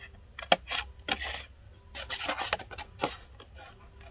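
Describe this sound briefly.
Paper snips cutting scored patterned paper: a faint series of short, irregular snips, with light rustling as the sheet is handled.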